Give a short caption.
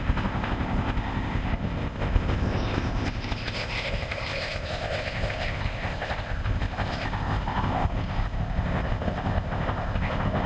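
LMS Stanier Black 5 steam locomotive passing with a train of coaches.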